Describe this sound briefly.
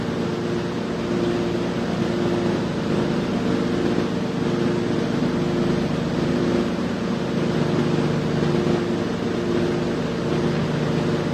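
A steady, even drone of several held low tones over a hiss, with a faint regular flutter in one of the tones; no speech.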